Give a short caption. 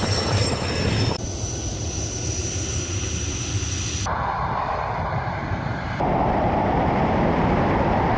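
Su-25 ground-attack jet's twin turbojet engines.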